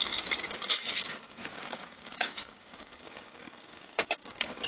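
Car keys on a lanyard jangling, then a few sharp clicks as the key goes to the ignition of a Hyundai Elantra. Near the end the car's warning chime starts, a repeating two-note beep.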